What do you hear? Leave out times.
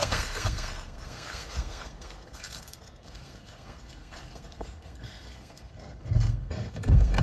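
Rain falling.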